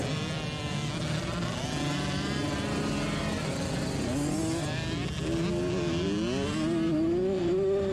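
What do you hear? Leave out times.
Small two-stroke minibike engine heard from on board, revving up and backing off again and again as it is ridden round a motocross track.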